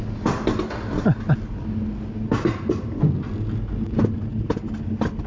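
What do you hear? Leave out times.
Mountain coaster cart running unbraked down its steel rails: a steady rolling hum from the wheels, with frequent clicks and clacks from the track.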